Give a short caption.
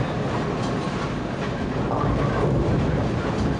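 Bowling alley din from many lanes.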